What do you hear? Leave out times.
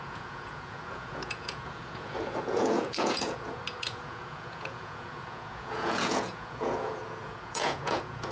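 Intermittent clicks, taps and scrapes of small metal parts and hand tools being handled while a tire inflator gauge is put back together.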